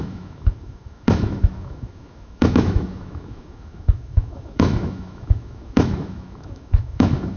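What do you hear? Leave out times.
Aerial firework shells launching and bursting overhead in quick succession: about twenty sharp bangs.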